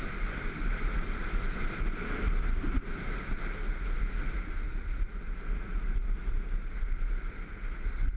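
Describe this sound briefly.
Skis running on packed snow with a steady hiss and scrape, under wind buffeting the microphone as the skier descends.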